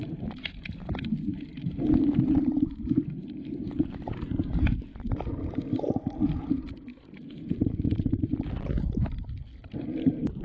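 Muffled underwater rumbling and water movement picked up by a submerged camera, swelling and fading every couple of seconds as the swimmer moves, with many small clicks and knocks scattered through it.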